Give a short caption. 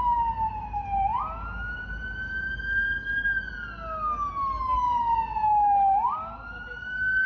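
Police sirens wailing.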